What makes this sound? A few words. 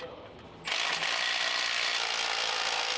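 impact wrench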